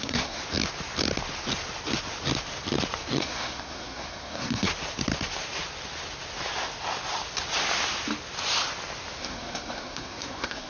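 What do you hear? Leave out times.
Dry twigs snapping as they are broken by hand.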